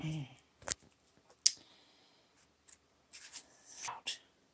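Cardboard packaging and paper leaflets being handled: two sharp taps about a second and one and a half seconds in, then paper rustling near the end. A brief hum of voice comes at the start.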